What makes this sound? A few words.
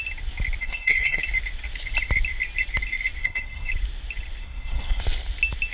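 bell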